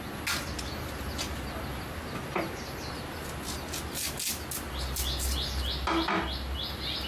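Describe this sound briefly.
Fresh bamboo shoots being peeled by hand and trimmed with a large knife: irregular sharp cracks, snaps and rustles of the stiff husk sheaths tearing and being cut, two of them louder than the rest. Small birds chirp now and then in the background.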